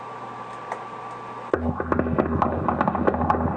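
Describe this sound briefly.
Experimental sound-art noise: a low steady hum with a faint high tone.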